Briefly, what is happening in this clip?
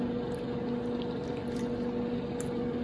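A steady electrical hum, with faint soft squishing and small ticks as a metal spatula lifts a piece of cheesy baked lasagna out of a foil pan.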